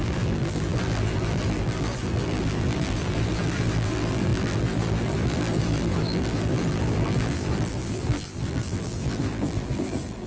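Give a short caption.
Freight train's covered goods wagons rolling past at close range.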